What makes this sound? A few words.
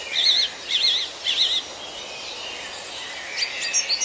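bird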